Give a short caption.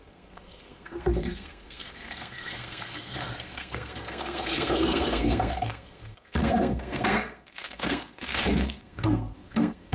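Milk pouring into a stainless steel bowl of diced watermelon.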